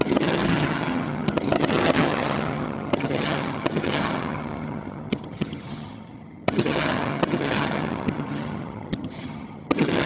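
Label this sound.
fireworks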